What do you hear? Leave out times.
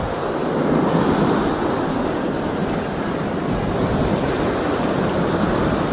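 Sea surf breaking and washing over rock ledges in a continuous rush that swells and eases, with wind buffeting the microphone.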